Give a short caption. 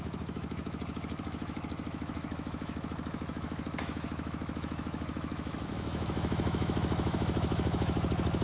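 Homemade circular sawmill with a large blade ripping a long teak beam: a steady mechanical hum under the hiss of the cut.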